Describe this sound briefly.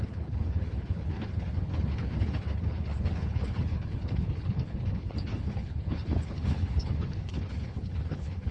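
Pickup truck driving over a rough dirt track, heard from the open bed: a steady low engine and road rumble with frequent knocks and rattles as it goes over the bumps.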